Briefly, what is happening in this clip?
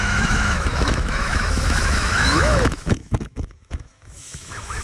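The Mini-T 2.0's 6,000 kV Dynamite brushless motor whining up and down with the throttle over a steady rumble of tyres and chassis, heard close from a camera on the truck.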